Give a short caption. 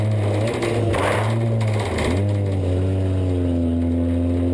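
A 1988 Honda Civic's four-cylinder engine running hard, heard from inside the cabin. Its pitch climbs and drops back several times as the throttle is lifted and reapplied.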